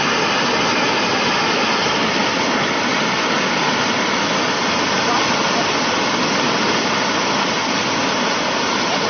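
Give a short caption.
Water gushing out of a concrete culvert pipe and churning into a canal: a loud, steady rushing noise.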